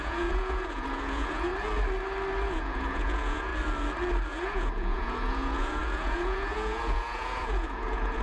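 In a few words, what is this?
race car engine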